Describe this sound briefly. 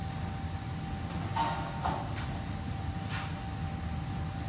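Commercial kitchen ambience.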